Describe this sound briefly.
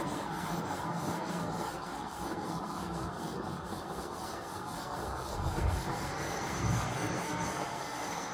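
Blackboard duster scrubbing back and forth across a chalkboard, wiping off chalk writing: a steady rubbing hiss.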